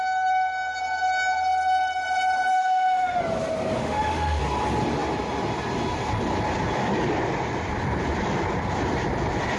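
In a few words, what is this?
train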